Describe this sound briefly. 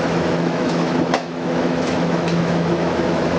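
Small handheld right-angle disc grinder grinding away the wood reinforcement of a fibreglass boat seat base: a high whine whose pitch sags and recovers as the disc bites and eases.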